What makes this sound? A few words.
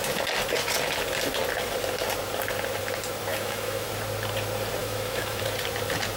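plastic packet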